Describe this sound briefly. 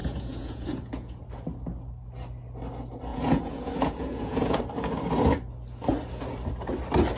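A knife slitting the tape on a cardboard shipping box, with cardboard scraping and rustling as the flaps are worked open, and several sharp knocks as the box is handled.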